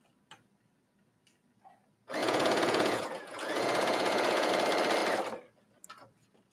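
Sewing machine stitching a seam in one run of about three seconds, starting about two seconds in, slowing briefly partway before running at a steady speed and stopping. A few light clicks of fabric handling come before and after.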